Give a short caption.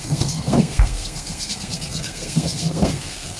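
Fried rice being stir-fried in a wok: a steady sizzling hiss, with the metal ladle scraping and knocking against the wok at irregular intervals.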